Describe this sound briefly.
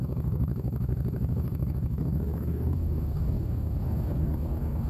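Motorcycle engine idling with a steady low rumble while stopped, picked up by a camera mounted on the bike.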